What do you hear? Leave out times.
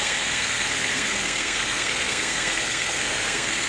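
Band sawmill running, its blade sawing through a teak log with a steady mechanical hiss and hum.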